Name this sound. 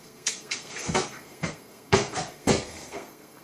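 water bottle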